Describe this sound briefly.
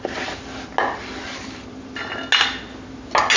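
Handfuls of diced celery scooped off a wooden cutting board and dropped into a stainless steel bowl.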